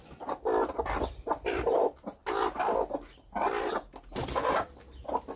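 Broody hens clucking over and over while they feed, a string of short calls with a louder one a little past the middle.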